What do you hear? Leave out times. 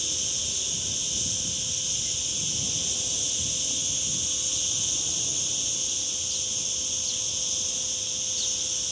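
Steady chorus of cicadas, a continuous high-pitched buzzing that holds level throughout.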